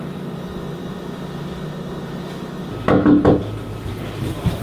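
A few quick knocks on a front door, bunched together about three seconds in, over a faint steady hum of room tone.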